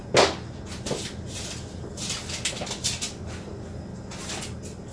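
Someone rummaging through things: one sharp knock about half a second in, then faint scattered clicks and rustles.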